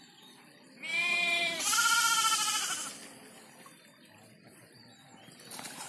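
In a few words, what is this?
goat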